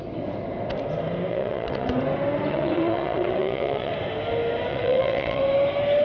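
Zipline trolley pulleys running along a steel cable, a whine that climbs steadily in pitch and grows louder as the rider picks up speed.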